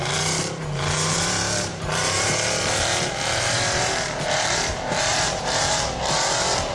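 Off-road 4x4 engine running under load and revving unevenly, its pitch rising and falling.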